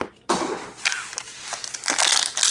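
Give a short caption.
Plastic shrink-wrap crinkling and tearing as it is pulled off a box of trading cards, with the cardboard box and card packs being handled.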